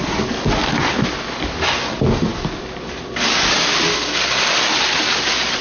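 Handling of a cardboard box: scattered taps and knocks on the flaps, then, about three and a half seconds in, a long rustle of tissue paper being pulled out of the box, and a thump near the end.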